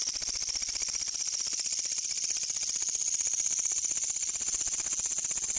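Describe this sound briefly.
Katydid stridulating: a loud, continuous high-pitched buzz.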